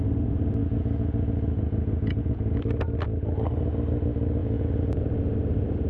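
Sport motorcycle's engine idling steadily at low revs as the bike rolls up and stops, with a few sharp clicks near the middle.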